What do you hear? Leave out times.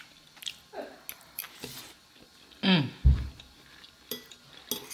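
Close-up eating sounds.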